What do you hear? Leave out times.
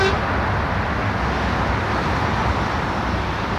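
Steady rumble of passing road vehicles.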